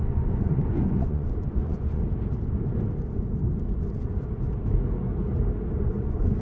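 Steady low rumble of tyre and road noise heard inside the cabin of a Tesla electric car driving a winding road, with no engine sound.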